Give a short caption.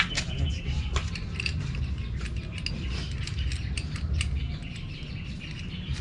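Scattered light metallic clicks and clinks from handling an aluminium alloy motorcycle side stand and its small fittings, over a steady low rumble and faint birdsong.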